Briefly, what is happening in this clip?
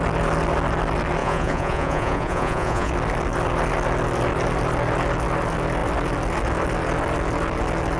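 Motorcycle engine holding a steady cruise under heavy wind and road rush, heard from the rider's position on the moving bike.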